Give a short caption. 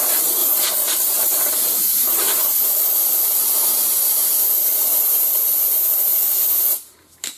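A rag rubbing on the inner rim of an alloy wheel, a faint wiping as the spot for a stick-on balance weight is cleaned.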